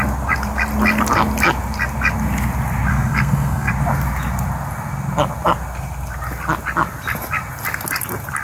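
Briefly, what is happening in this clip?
Cayuga ducks dabbling and drinking at a plastic wading pool: rapid short clicks and splashes of bills in the water, with soft quacking.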